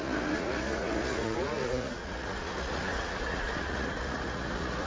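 Dirt bike engine being ridden hard, its pitch rising and falling with the throttle over the first two seconds, then running on under a heavy rough rumble.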